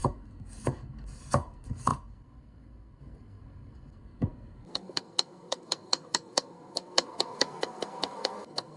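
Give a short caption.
Kitchen knife chopping food on a cutting board.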